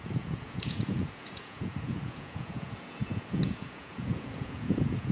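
Enamelled copper winding wire being worked by hand into the slots of a pump motor's steel stator: irregular rustling and handling noise with a few sharp clicks of wire against the metal.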